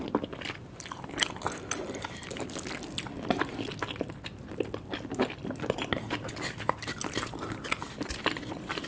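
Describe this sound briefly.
Close-miked eating of cheesy spicy instant noodles and chewy rice cakes: irregular wet chewing, biting and lip-smacking clicks.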